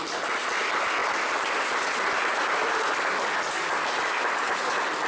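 A room full of people applauding: a dense, steady mass of hand claps that breaks out all at once.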